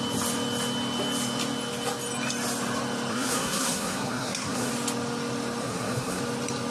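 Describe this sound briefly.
Metalworking machinery in a wheel-hub factory, running steadily: a hum of several held tones over a continuous rough noise.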